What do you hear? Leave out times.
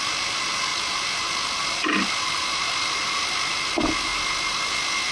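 Steady hiss with a faint high whine, the self-noise of an underwater video camera recording on a reef.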